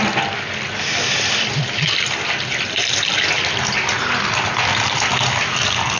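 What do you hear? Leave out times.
Tap water running steadily into a plastic colander of sliced taro root (arvi), splashing over the pieces as a hand rubs and rinses them to wash off the taro's slimy sap.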